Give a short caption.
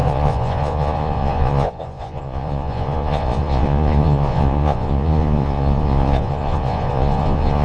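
Wheels rolling steadily over a paved path.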